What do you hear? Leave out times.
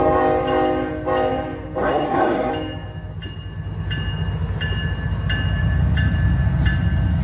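Multi-note train horn sounding.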